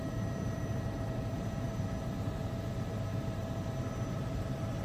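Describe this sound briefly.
Helicopter engine and rotor noise heard on board in flight: a loud, steady rumble with a constant whine that does not change.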